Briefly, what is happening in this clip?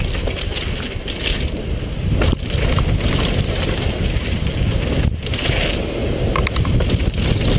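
Mountain bike descending a dusty dirt trail at speed: wind buffeting an action camera's microphone over a continuous rumble of tyres on dirt and the bike rattling over bumps, with a few sharp knocks from hard hits.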